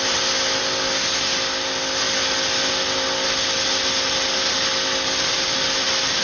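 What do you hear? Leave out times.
Lotos LTPDC2000D air plasma cutter, set at about 30 amps, cutting 1/8-inch steel sheet.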